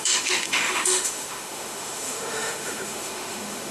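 Four or five light metal clicks in the first second, a hex key knocking against bolt heads and metal washers on a radar mount plate, then only faint room tone.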